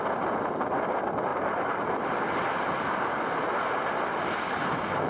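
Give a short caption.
Skis sliding and scraping over hard-packed groomed snow during a downhill run, a steady rushing hiss, mixed with wind on the microphone.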